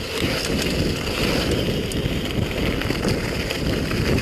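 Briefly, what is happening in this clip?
Mountain bike in motion on a dirt and gravel trail: wind rushing over the camera microphone and tyres rolling, with a few knocks as the bike goes over bumps.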